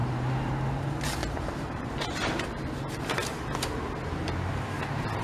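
Paper and plastic wrapping rustling and crinkling in short bursts as a diamond painting kit's instruction sheets are handled, over a steady low motor hum in the background.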